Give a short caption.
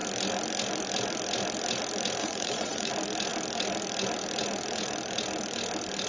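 Bicycle freewheel ratchet clicking in a fast, even tick over a steady hiss.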